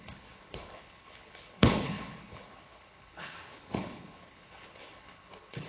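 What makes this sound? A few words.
body falls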